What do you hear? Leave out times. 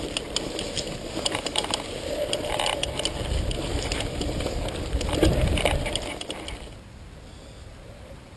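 Mountain bike ridden on a dry dirt-and-gravel trail: tyres crunching and the bike rattling and clicking over bumps.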